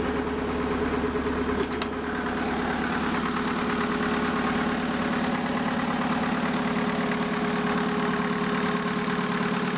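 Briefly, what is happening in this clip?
Motor cutter's engine running steadily under way, heard up close during an engine inspection.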